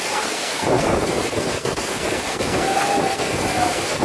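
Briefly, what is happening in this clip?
Waterfall pouring onto rocks close by: a steady rushing of water, with voices calling faintly over it.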